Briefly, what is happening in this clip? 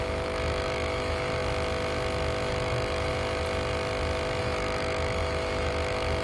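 Small aquarium air pump humming steadily, a mix of several held tones over a low rumble.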